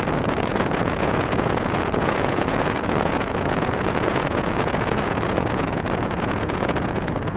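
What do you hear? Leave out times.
Steady wind and road noise from a car travelling at about 70–80 mph, with wind buffeting the microphone.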